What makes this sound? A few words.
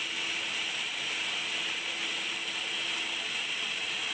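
stand mixer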